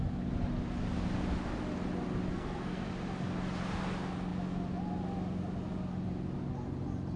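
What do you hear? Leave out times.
A steady low motor hum.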